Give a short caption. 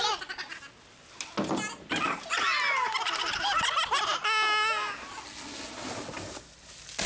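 Young men's voices yelling and laughing, with a few short knocks.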